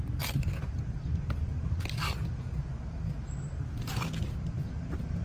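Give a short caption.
Small hand trowel scooping loose, dry soil and tipping it into a plastic flowerpot.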